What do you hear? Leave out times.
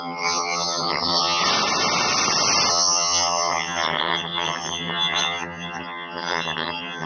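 Gas welding torch flame hissing steadily as it welds brass with a filler rod.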